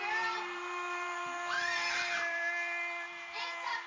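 A voice holding one long note at a steady pitch, with children's shouts and a whoop over it about two seconds in.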